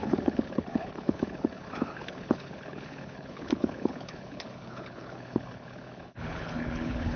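Scattered sharp clicks and light knocks of fishing tackle as a hooked largemouth bass is reeled in, thick in the first two seconds and sparser after. About six seconds in, the sound cuts off suddenly into a steady low hum.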